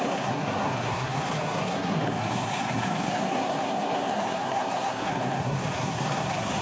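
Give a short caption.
Several demolition derby cars' engines revving loudly, repeatedly rising and falling in pitch as the cars accelerate and ram one another.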